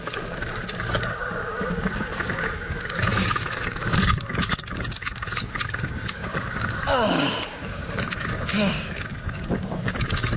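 Handlebar-mounted view of a Giant electric mountain bike riding a rough dirt trail: rapid rattling clicks and knocks from the bike jolting over stones and ruts, over steady tyre noise and wind rumble on the microphone. A short falling tone sounds once, about six and a half seconds in.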